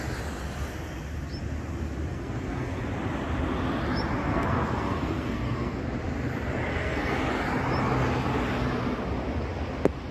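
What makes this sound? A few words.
jet airliner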